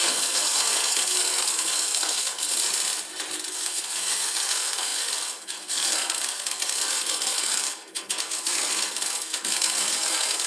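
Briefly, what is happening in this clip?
MIG welder welding steel floor frames.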